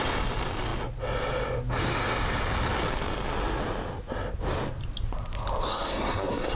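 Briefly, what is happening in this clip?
Instant cup noodles being slurped off a fork and chewed, close to the mouth: several drawn-out slurps between stretches of wet chewing and small mouth clicks.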